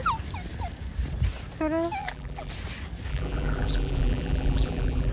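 Dog whining and yipping in short, high calls that bend up and down, in two bouts during the first half, then stopping. A steady low rumble fills the second half.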